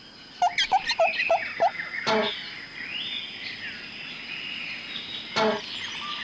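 Bird-like chirping: five quick chirps, each falling in pitch, about half a second in, then two short, sharper sounds a few seconds apart.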